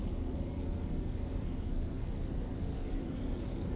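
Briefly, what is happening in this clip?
A car driving at steady speed, heard from inside the cabin: a constant low rumble of engine and road noise.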